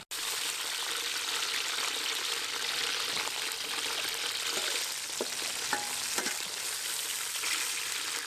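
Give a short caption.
Spiders, garlic and chillies deep-frying in hot oil in a metal wok, sizzling steadily, with a slotted ladle scraping and clinking in the pan as they are stirred.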